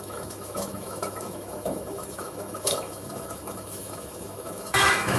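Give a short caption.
Aluminium pressure cooker lid being put on and closed onto the pot.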